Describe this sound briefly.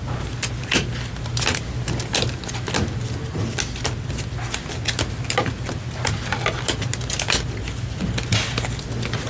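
Scattered light clicks and taps with a few short rustles.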